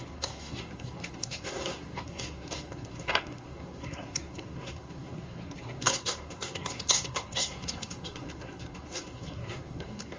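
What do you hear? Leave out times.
Cutlery clinking against dishes and bowls while someone eats, in scattered sharp clicks.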